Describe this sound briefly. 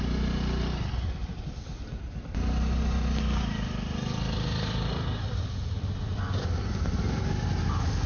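Small motor scooter engine running as the scooter is ridden slowly out of a yard.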